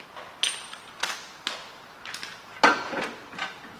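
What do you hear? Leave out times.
A hand ratchet clicks in short strokes as it works on the rear strut bolts.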